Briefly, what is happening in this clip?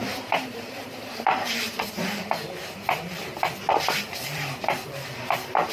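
Wooden rolling pin rolling out a thin round of dough on a wooden rolling board.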